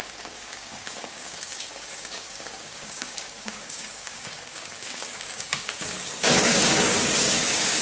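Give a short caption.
Laptop burning under poured molten metal, crackling and sizzling.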